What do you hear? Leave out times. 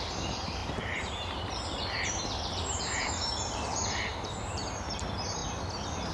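Outdoor chorus of small songbirds, many overlapping chirps and trills.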